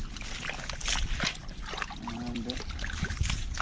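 Shallow seawater splashing and trickling, with a run of small sharp splashes and ticks over a steady low rumble. A brief voice sounds about two and a half seconds in.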